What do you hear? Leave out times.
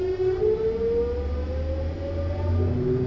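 Sotetsu new 7000 series electric train's VVVF inverter as the train accelerates.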